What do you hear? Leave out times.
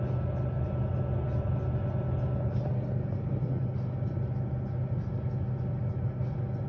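Oven running with its fan on.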